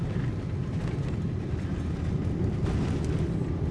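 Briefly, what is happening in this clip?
Cabin noise of a Boeing 787-9 on final approach: a steady rumble of engines and airflow.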